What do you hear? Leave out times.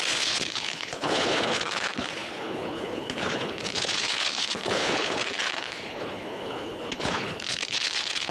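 A fireworks cake firing a long run of shots, one after another: sharp bangs.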